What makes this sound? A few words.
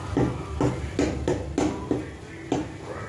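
spatula and pan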